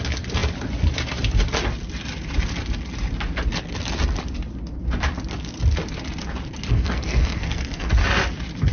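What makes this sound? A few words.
frying meat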